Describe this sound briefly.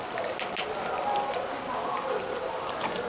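Slime being squeezed and stretched between the hands close to the microphone, making irregular sticky clicks and crackles.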